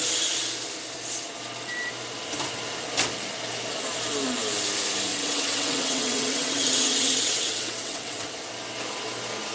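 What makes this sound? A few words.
power tool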